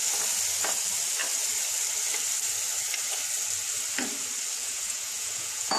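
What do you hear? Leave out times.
Yogurt-marinated spice paste sizzling as it fries in hot oil, stirred with a wooden spatula that knocks against the pan now and then.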